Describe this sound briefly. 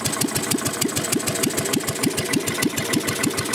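1957 Cushman Husky single-cylinder, air-cooled flathead four-stroke engine running steadily at idle, a rapid, even beat of firing pulses.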